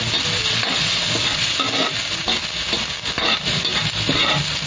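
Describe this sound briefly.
Chopped onion and garlic sizzling in hot oil in an aluminium wok, with a metal ladle scraping and clinking against the pan as it is stirred.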